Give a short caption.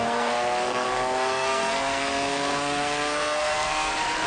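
BMW E30 race car's M20 straight-six engine heard from inside the cockpit under acceleration.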